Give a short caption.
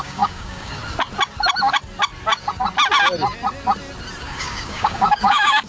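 A large flock of snow geese calling, with many short honks overlapping in dense bursts.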